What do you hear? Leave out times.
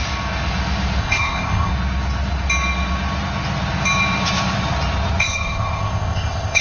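Union Pacific diesel locomotives hauling a container train past, their engines giving a steady low rumble as they draw near.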